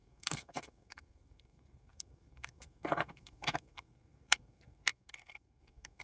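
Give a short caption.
Plastic snap-clips of a Logitech Harmony Smart Control remote's shell clicking loose as its seam is pried open with a plastic spudger: a string of quiet, sharp, irregular clicks and small snaps.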